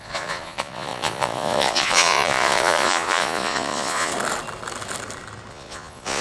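Skateboard clacking and scraping on pavement and rail, a run of sharp impacts about one and a half to three and a half seconds in, then wheels rolling on asphalt. The sound changes abruptly to a steadier hiss of rolling about six seconds in.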